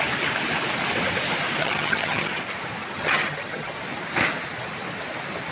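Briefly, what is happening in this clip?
Steady rushing of running water, with four short, sharp crunches of leaves and twigs as someone climbs through dense undergrowth.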